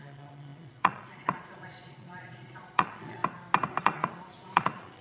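Sharp knocks and clacks of kitchen utensils and cookware being handled: two spaced knocks, then a quick run of seven or so between about two and a half and four and a half seconds in.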